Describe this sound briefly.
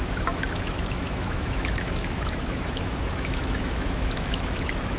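Rocky stream running steadily over stones in small cascades, a continuous rush of water.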